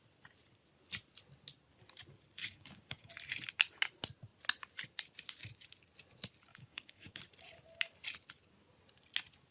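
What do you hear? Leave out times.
Small tools and tablet parts being handled on a work surface: scattered sharp clicks and taps with some scraping.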